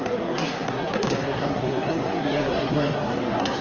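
A few sharp clicks as a large Kupilka folding knife with a magnetic catch is worked open, over a steady babble of voices.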